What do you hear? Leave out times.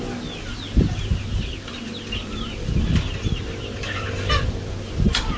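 Backyard chickens clucking, with many quick high chirps throughout.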